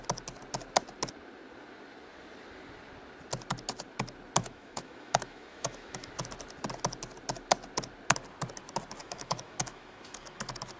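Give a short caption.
Typing on a laptop keyboard.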